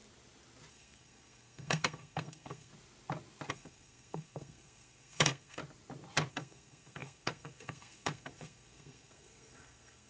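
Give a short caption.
Black plastic slotted spatula knocking and scraping against a nonstick frying pan, chopping up scrambled eggs.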